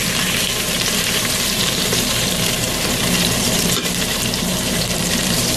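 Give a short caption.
Floured chuck steak sizzling steadily as it browns in oil in an Instant Pot's stainless steel inner pot on sauté, with a few sharp clicks of metal tongs against the pot.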